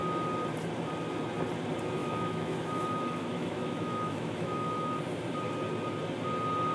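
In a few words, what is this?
backup alarm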